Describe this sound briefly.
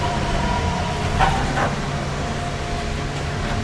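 Tateyama Tunnel Trolleybus, a rubber-tyred electric trolleybus, heard from inside the cabin.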